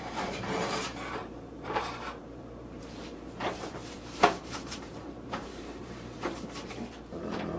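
Cookware being handled on a gas stove: scattered knocks and scrapes of pans and a lid, the sharpest knock about four seconds in.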